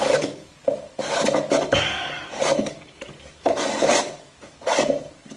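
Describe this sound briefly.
Plastic McAlpine shower waste trap being screwed up by hand onto the shower tray outlet.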